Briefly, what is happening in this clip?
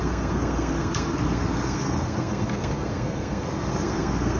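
Steady low background hum of kitchen noise.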